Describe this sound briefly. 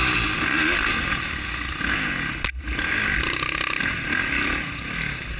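Off-road dirt bike engine heard from the rider's onboard camera, revving up and falling back over and over with the throttle. A few sharp knocks come from the rough ground.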